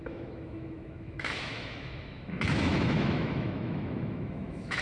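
Ceremonial honor-guard drill: three sharp, heavy strikes a little over a second apart, the middle one loudest, each echoing in a large hall.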